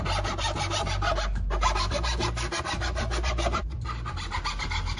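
Flat metal hand file rasping in quick, repeated strokes across a 3D-printed plastic fuselage, smoothing down glued joints. There is a short break a bit under two seconds in, and the filing stops about four seconds in.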